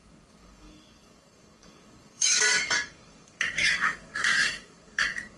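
Kitchen utensils clattering: a spoon knocking and scraping against a container, loudest in a cluster about two seconds in, then three shorter bursts.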